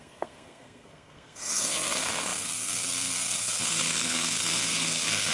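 Weco 'Dicke Brummer' ground spinner firework igniting with a sudden loud hiss a little under one and a half seconds in, then hissing steadily as it spins. A low buzzing hum joins under the hiss a couple of seconds later.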